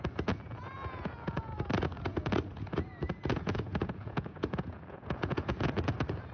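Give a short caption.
Large aerial fireworks display.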